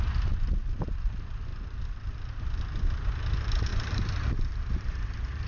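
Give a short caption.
Wind buffeting the camera microphone in a low, fluttering rumble, over the running of vintage farm tractors pulling ploughs through the field.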